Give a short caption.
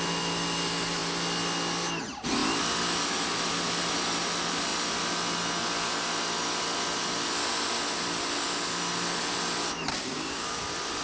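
TEANDE 3800 PSI electric pressure washer running while spraying: a steady motor-and-pump hum under the hiss of the water jet.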